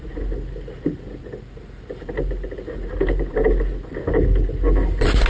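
Low wind rumble on the microphone over water sloshing and small irregular knocks around a small boat tied up at a dock, growing busier in the second half. Near the end come loud rubbing and scraping sounds as the camera is picked up and handled.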